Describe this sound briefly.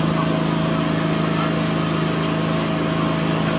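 A steady low droning hum, like a motor running, with a fainter higher tone above it and a wash of noise; it does not change.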